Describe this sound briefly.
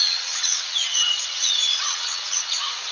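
Outdoor nature ambience: insects chirping in a fast, steady high-pitched pulse.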